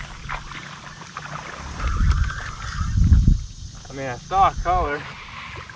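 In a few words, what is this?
microphone rumble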